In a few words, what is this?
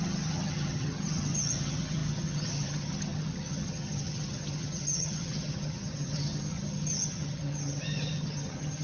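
bird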